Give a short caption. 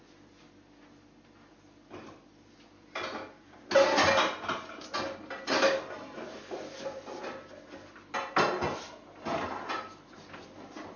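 Metal pots, pans and lids clattering and knocking against each other in irregular bursts as someone rummages through a low kitchen cupboard beside the hob.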